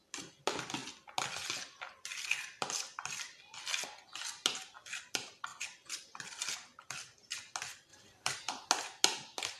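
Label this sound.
spoon stirring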